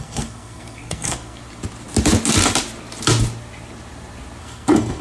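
Styrofoam shipping box being opened with a hand tool: clicks and short scrapes, a louder scrape of the foam lid about two seconds in, and a sharp knock near the end.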